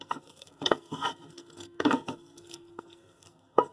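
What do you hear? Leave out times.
Spatula knocking and scraping against aluminium cooking vessels as soft-cooked rice and dal is scooped into a pressure cooker of simmering vegetable sambar: irregular clacks, a dozen or more, some in quick pairs.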